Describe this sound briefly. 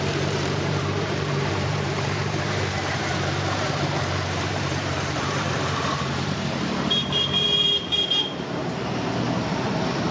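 A line of vintage and modern diesel tractors driving past one after another, their engines running steadily.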